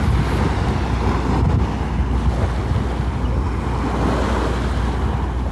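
Small, gentle waves washing up onto a shell-covered beach, a steady wash of surf mixed with wind on the microphone. A brief low bump comes a little over a second in.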